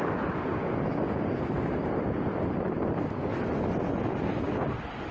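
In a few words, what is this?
wind noise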